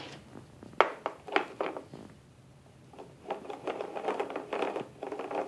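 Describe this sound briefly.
Plastic gears of a Melissa & Doug toy gear board clicking and rattling against each other as a hand turns the meshed row, in two long runs of rapid clicking. Between the runs come a few sharp single clicks as a gear is pressed onto its peg.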